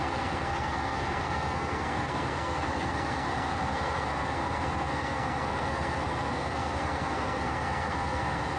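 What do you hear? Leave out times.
Scania P113 fire truck's 11-litre six-cylinder diesel running steadily to power the Bronto Skylift boom hydraulics.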